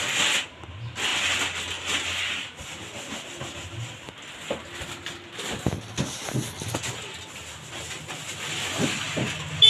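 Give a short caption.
Broom brushing and scraping across the top of a wardrobe in hissy sweeps, with scattered knocks as things are shifted.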